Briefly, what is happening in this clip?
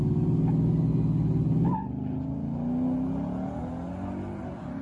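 Two SUVs, a Jeep Grand Cherokee and a BMW, held at raised revs on the drag-strip start line.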